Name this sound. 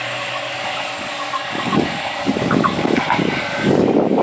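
electric train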